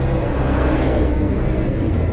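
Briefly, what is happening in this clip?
Bajaj Pulsar 220F's single-cylinder engine running steadily on the move, under a constant rumble of wind and road noise.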